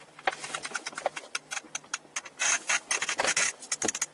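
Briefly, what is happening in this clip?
Rapid run of light clicks, taps and scrapes from the wooden panels of a flat-pack bookcase being handled during assembly.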